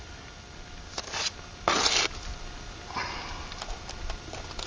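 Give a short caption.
Steel mason's trowel scraping and spreading wet mortar, in about six short strokes.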